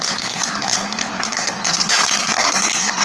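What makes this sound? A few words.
plastic wrapper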